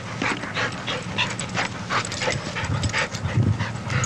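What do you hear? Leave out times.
Two dogs panting and scuffling as they play-wrestle, with short rough bursts.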